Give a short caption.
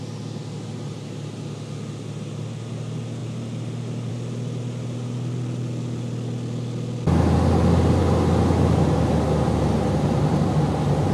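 Cessna 182 Skylane's piston engine and propeller droning steadily as heard inside the cabin, with the rush of air over the airframe.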